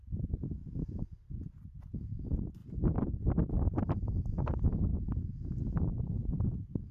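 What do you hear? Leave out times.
Rumbling, rustling noise on a handheld microphone outdoors.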